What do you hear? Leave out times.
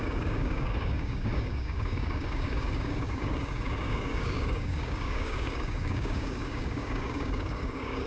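Mountain bike riding downhill on a dirt trail: steady wind rush over the camera microphone and tyre rumble, with a few knocks from the bike over bumps.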